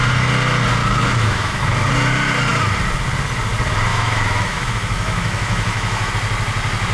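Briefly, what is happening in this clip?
Sport motorcycle's engine running faintly at low road speed.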